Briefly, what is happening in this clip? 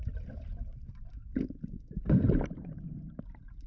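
Underwater sound from a camera carried by a freediving spearfisher: a steady low rumble of water moving around the housing.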